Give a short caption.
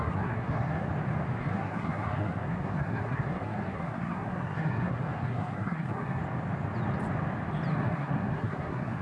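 Steady low rumble of ship engines across the water as a large passenger ship manoeuvres away from the quay with a tugboat alongside.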